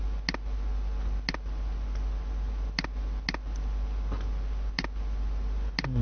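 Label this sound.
computer mouse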